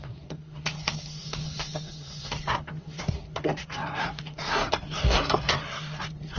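Plastic applicator card rubbing and scraping across a paper-like screen protector film on an iPad's screen, pressing the film down to push out air, with many small ticks and crinkles from the plastic sheet.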